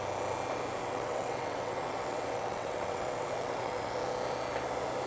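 Steady buzzing and humming from a T gauge model railway's PCB linear motor drive as the magnet-propelled trains are stepped along. The train and coil track together act as an electric motor with many loose, rattling parts.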